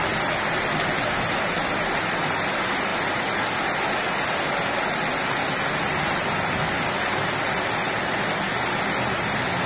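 Steady rain falling from a thunderstorm onto a paved street, an even hiss.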